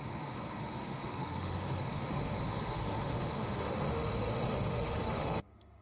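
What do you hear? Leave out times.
Hand-held gas torch burning with a loud, steady hiss, its flame lighting the wood chips in a cold-smoke generator.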